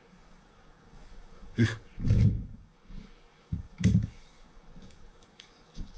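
Handling noise from a fishing reel and hand tools being worked on a bench: a few dull knocks with rustling between them, and some light clicks near the end.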